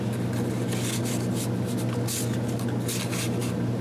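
Old paper being handled: soft, brief rustles and rubs as small cards and photos are shifted and pressed into a handmade journal, over a steady low hum.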